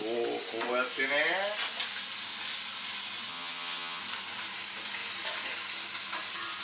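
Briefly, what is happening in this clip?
Two meat chops frying in oil in a stainless steel pan: a steady, loud sizzle.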